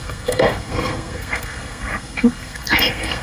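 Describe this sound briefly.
Paper and aluminium foil being handled, rustling and crinkling in short scattered bursts.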